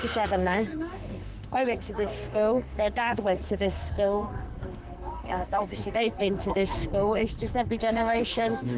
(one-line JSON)
{"title": "Efford Walk One: About High View School - About High View School", "date": "2010-09-14 17:00:00", "latitude": "50.39", "longitude": "-4.10", "altitude": "72", "timezone": "Europe/London"}